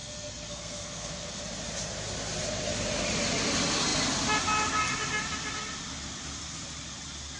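A road vehicle passing, growing louder to a peak about three and a half seconds in and then fading, with a steady horn toot of about a second and a half just after the peak.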